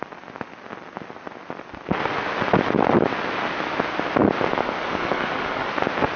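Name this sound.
film soundtrack noise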